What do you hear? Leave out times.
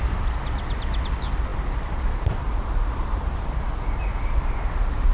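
Wind rumbling on the microphone in an open field.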